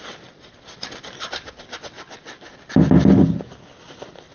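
Cloth rag rubbing and wiping the inside of a plastic laser-engraver module housing in a series of light scratchy strokes, with one loud low thump about three seconds in.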